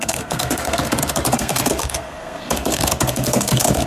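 Fingers typing on a Toshiba laptop keyboard: a quick, uneven run of key clicks, with a short pause about halfway through before the typing carries on.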